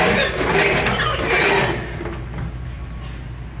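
Stainless steel wire brush scraped hard back and forth across clear bra (paint protection film) on a painted demo panel, in a scratch-resistance test. It makes about three scraping strokes in the first two seconds, then stops.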